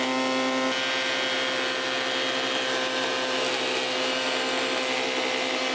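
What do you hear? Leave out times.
Scheppach HMS1070 planer-thicknesser running and surface-planing a hardwood ash board: a steady motor whine over the hiss of the two-knife cutterhead cutting.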